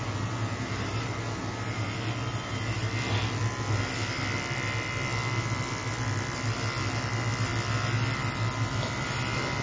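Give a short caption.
Electric pet hair clipper running with a steady low buzz as it is worked through a dog's fur.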